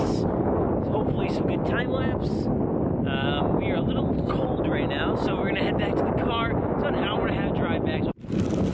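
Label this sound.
wind noise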